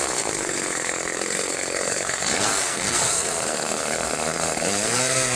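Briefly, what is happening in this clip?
Homelite two-stroke chainsaw cutting through a firewood log, its engine pitch sagging under load and picking back up several times as it bites into the wood.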